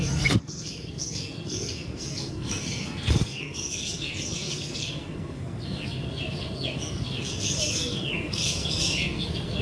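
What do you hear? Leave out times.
Sooty-headed bulbuls (kutilang) chirping and twittering in a dense, continuous run of rapid high notes.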